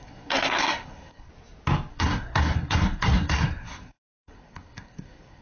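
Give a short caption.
Metal tools clinking and knocking on metal parts.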